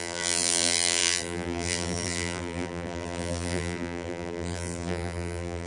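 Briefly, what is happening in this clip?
Amtrak Cascades Talgo passenger train rolling slowly past as it pulls into the station, its wheels and brakes squealing. A steady high tone comes first.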